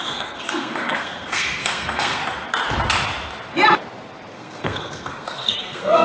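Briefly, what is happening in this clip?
Table tennis rallies: the ball clicking in quick runs off rackets and table. Short voice outbursts come between points.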